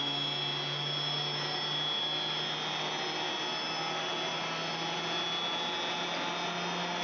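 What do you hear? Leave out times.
Rotary screw air compressor running: a steady low hum under a broad hiss, with a faint high whine.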